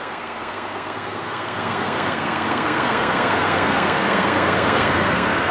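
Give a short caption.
Shallow river water running over stones in a steady rush.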